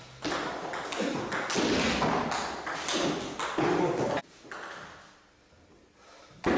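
Table tennis rally: the ball clicks off the bats and the table in quick succession for about four seconds, echoing in a large hall, then stops as the point ends. After a short pause there is another sharp hit near the end.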